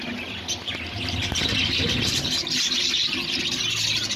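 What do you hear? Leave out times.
A colony of budgerigars chattering and chirping all at once: a dense, continuous warble of many overlapping calls, with a few louder swells.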